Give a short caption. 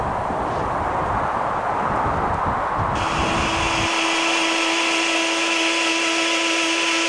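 Personal single-serve blender running with a protein shake in its cup.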